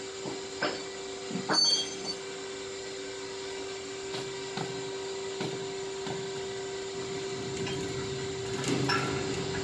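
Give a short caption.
Steady electric hum from workshop machinery.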